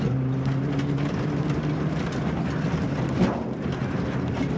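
Suzuki Swift GTi Mk1's 1.3-litre four-cylinder engine running hard, heard from inside the cabin with road and tyre noise. It dips in pitch just after the start, then runs steadily. A single sharp knock comes about three and a half seconds in.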